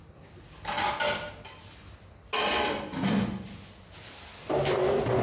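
Kitchenware being handled on a shelf: a few separate knocks and scrapes, the loudest a sharp clack about two and a half seconds in, and a longer stretch of clattering near the end.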